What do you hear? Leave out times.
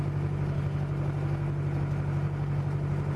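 Small passenger boat's engine running steadily while underway, a constant low drone that holds an even pitch and level.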